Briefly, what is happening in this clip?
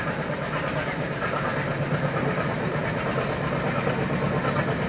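Passenger train running along the track, heard from aboard: a steady rumble of wheels on rail with some clickety-clack.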